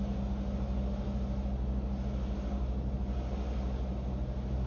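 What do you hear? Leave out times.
Mercedes Actros lorry's diesel engine running steadily at low road speed, heard from inside the cab as a low drone.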